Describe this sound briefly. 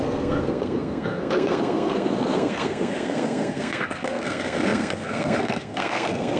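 Skateboard wheels rolling over rough, cracked asphalt, with sharp clacks now and then as the tail pops and the board lands during flatground tricks such as kickflips and shove-its.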